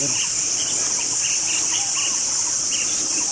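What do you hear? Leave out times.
A dense insect chorus in forest: a steady, high-pitched shrill drone that runs on without a break. Faint low voices murmur now and then beneath it.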